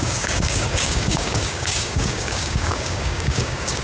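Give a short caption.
Footsteps walking along a frozen, frost-covered stony trail.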